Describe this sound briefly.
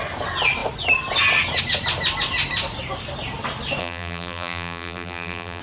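Chickens clucking.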